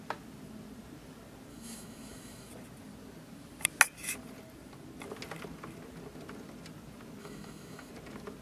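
Early thunderstorm rain: scattered drops tapping on a surface close to the microphone, the loudest a quick cluster of three sharp taps about three and a half seconds in, over a steady low background rush.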